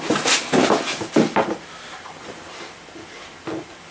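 Black tissue wrapping paper rustling and crinkling as sneakers are lifted out of a shoebox, with a few sharp crinkles in the first second and a half and a soft knock near the end.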